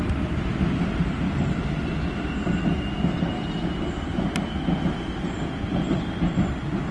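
Class 8600 DART electric train pulling away and receding, its wheels rumbling steadily on the rails, with a faint whine that rises slightly in pitch as it gathers speed. A single sharp click sounds about four and a half seconds in.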